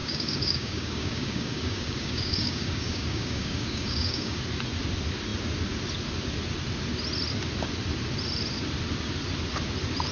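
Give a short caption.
Rural outdoor ambience.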